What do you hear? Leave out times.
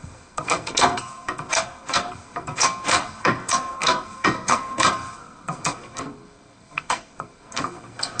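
Shop press being pumped to drive a soft crankshaft bushing into an engine crankcase.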